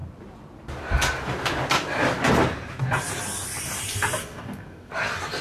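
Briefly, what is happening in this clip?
Bathroom sounds: clicks and knocks of handling.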